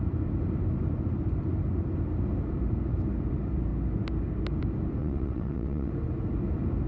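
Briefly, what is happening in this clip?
Steady low road and engine rumble inside a car cabin cruising at highway speed, with scattered light ticks throughout.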